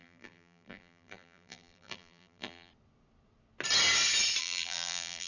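Seven quick footsteps about half a second apart, then a large window shattering about three and a half seconds in, the loudest sound, followed by shards of glass tinkling down.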